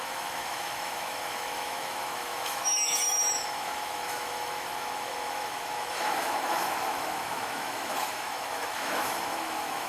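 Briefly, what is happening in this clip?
Railway track tamping machine running, a steady mechanical hum with a constant whine that swells now and then.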